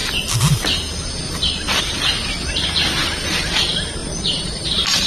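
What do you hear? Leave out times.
Small birds giving short, repeated high chirps, with a few scattered knocks.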